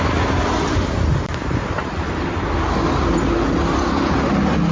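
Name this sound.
car chime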